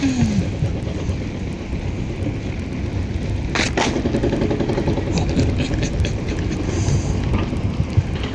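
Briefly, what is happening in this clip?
Wind buffeting the microphone during a ride, a steady low rumble.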